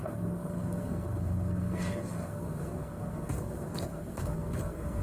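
A handful of sharp clicks from a laptop keyboard and mouse as a file name is typed in, about five in all, most of them in the second half, over a faint steady hum.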